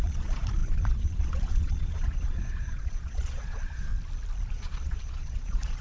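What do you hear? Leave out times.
Wind rumbling on the microphone, an unsteady low buffeting, with faint lapping of small waves at the shore and a thin, steady high buzz.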